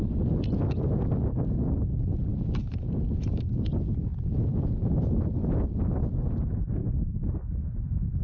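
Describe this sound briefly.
Wind buffeting the microphone in a steady low rumble.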